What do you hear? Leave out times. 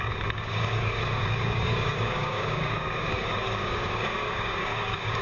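Race car engine heard from on board, running hard and steady as the car laps a paved oval.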